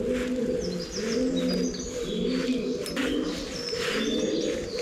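A pigeon cooing over and over in low, arching coos, with small birds chirping higher up.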